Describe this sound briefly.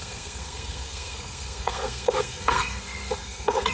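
A ladle stirring and basting in a metal pot of simmering braising sauce: a faint steady sizzle.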